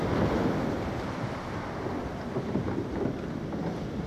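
Rushing whitewash of breaking surf around a surf boat as it pushes through a wave, mixed with wind buffeting the microphone. The noise is loudest in the first second, then steady.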